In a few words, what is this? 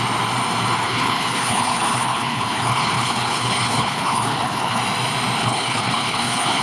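tractor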